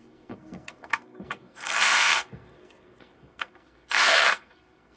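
Cordless Milwaukee electric ratchet running in two short bursts, about two seconds apart, as it snugs E-Torx bolts on a transmission pan, with light clicks of the socket being fitted onto the bolts between runs.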